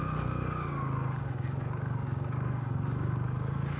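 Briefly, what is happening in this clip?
Yamaha YBR 125 motorcycle's single-cylinder four-stroke engine running at steady throttle while riding over a rough rocky dirt track, heard from on the bike.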